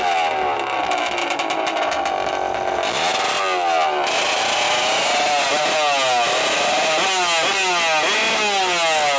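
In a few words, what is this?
motorcycle engine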